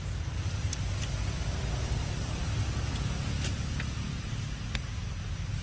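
Steady low outdoor rumble with a few faint, short ticks scattered through it.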